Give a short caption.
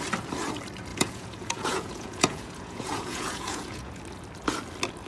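Metal spoon stirring black chickpeas frying in oil in a pressure cooker pot, clinking and scraping against the pot's side every so often over a soft sizzle.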